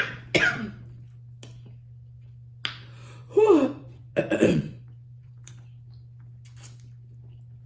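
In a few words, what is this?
cough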